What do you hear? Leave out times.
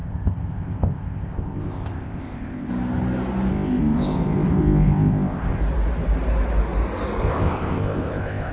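A road vehicle's engine pulling harder.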